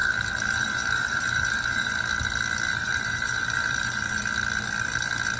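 Harbor Freight vacuum pump running steadily, a constant high tone over a low hum, while it pulls a deep vacuum on an empty HVAC system and the micron reading is still dropping.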